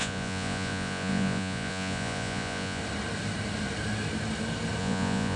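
Steady airy hiss of a fan or blower with a faint constant whine, and a single sharp click about a third of half a second in.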